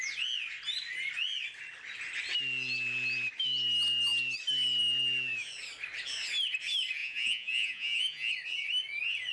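Several Chinese hwamei (họa mi) singing over one another in fast chirps and warbled phrases, with three long level whistled notes in the middle.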